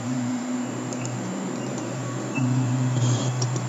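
A few faint computer mouse clicks over a low, steady background hum.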